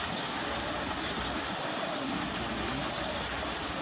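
Artificial waterfall pouring steadily over rocks into a pool.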